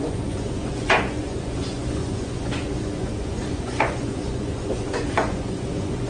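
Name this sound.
impacts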